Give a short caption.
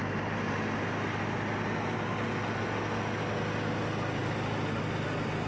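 Tractor engine running as the tractor drives slowly past, a steady low drone.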